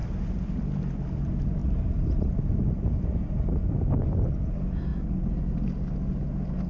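Jet ski engine running slowly, a steady low hum, with wind buffeting the microphone and water splashing. It grows louder for a couple of seconds partway through.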